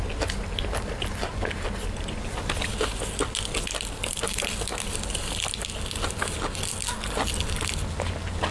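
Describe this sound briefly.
Close-miked eating: a person biting and chewing food, with many small wet clicks and crunches at an irregular pace over a steady low hum.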